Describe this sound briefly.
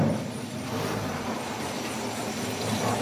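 Concrete block making machine running.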